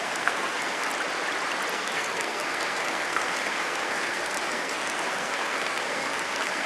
Soundscapes > Nature
River Flowing Over Rocks 2
River flowing over rocks with a trickling water sound in the background. Recorded with a ZOOM H6 and a Sennheiser MKE 600 Shotgun Microphone. Go Create!!!
nature, water, River, waterfall, rapids